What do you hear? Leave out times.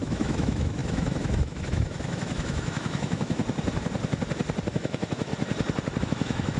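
CH-47 Chinook tandem-rotor helicopter flying, its rotor blades thudding in a rapid, steady beat over a faint high steady whine.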